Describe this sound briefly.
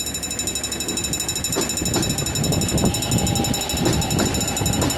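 Level-crossing warning bell ringing rapidly and continuously while an electric commuter train passes.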